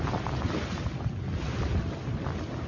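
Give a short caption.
Wind buffeting the microphone over the rush of water along the hull of an Edel 540 sailboat under sail in choppy seas. The noise holds steady throughout.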